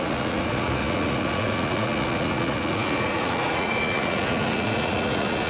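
A 27,500 BTU Carrier International Series air conditioner running at full load: a steady hum under an even rush of air from its fan.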